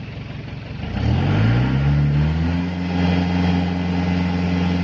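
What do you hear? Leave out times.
Engine of a hydraulic concrete pile-press rig idling with a steady rapid knock.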